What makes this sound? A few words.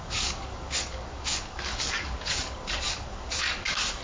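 spray can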